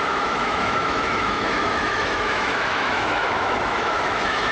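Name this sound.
freight train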